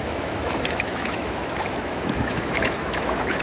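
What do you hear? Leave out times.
River water running steadily over a shallow riffle, with a few faint brief splashes from a hooked fish thrashing at the surface as it is drawn toward the landing net.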